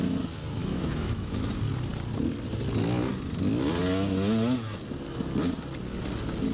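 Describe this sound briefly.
Enduro motorcycle engine heard from on board the bike.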